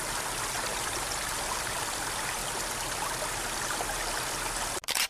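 Small stream flowing with a steady rushing sound. About five seconds in there is a brief loud noise, then the sound cuts off suddenly.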